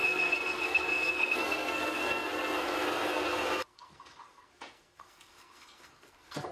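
Metal lathe running, its cutting tool facing a spinning metal disc: a steady mechanical running noise with a high, thin whine. About halfway through it cuts out abruptly to a quiet stretch with a few light clicks, then the lathe running comes back near the end.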